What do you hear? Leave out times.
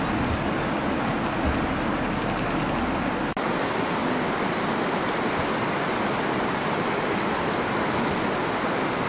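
A steady rush of flowing water, broken by a few abrupt cuts.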